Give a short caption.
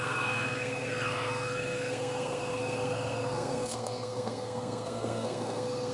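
Bissell CleanView vacuum running over carpet strewn with sequins, beads, buttons and shell fragments, with a steady motor hum and a high whine. Light crunching and rattling comes as the debris is sucked up, with scattered sharp clicks of pieces hitting inside.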